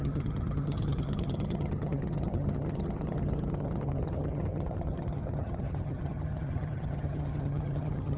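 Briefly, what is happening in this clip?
Harley-Davidson Road Glide's 103-cubic-inch fuel-injected V-twin idling steadily.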